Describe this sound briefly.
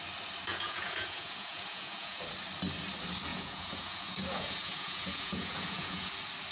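Chicken pieces frying in a pan, sizzling steadily while a slotted spatula stirs and scrapes them around, with occasional knocks of the spatula against the pan.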